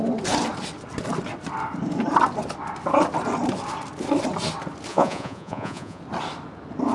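A dog barking, short irregular barks several times over.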